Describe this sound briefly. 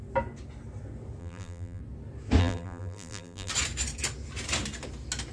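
Kitchen handling sounds.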